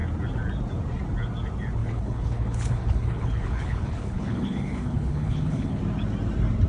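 Steady low rumble of a car heard from inside the cabin, engine and road noise, with faint voices underneath.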